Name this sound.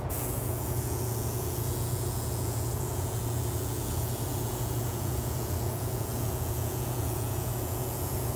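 spray gun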